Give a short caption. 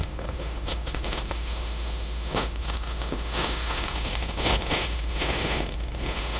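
Plastic shrink-wrap being torn off a vinyl record sleeve and crinkled in the hands.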